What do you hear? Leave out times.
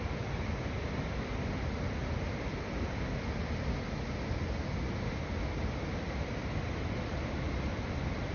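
River water pouring over a waterfall and whitewater rapids: a loud, steady rushing that does not change.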